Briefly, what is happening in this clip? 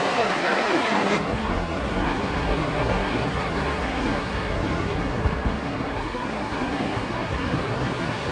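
Ocean surf: breaking waves make a continuous rushing wash, with wind on the microphone.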